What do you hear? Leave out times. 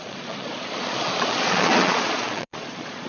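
Sea surf breaking on the beach, a steady wash of noise that swells and fades.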